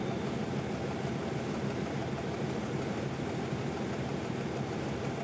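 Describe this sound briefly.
Diesel locomotive engine idling steadily.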